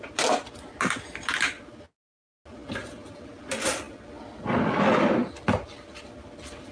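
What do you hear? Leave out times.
Kitchen handling sounds: a few sharp clicks and knocks of a plastic butter tub and other kitchen things being picked up, opened and set down on the counter.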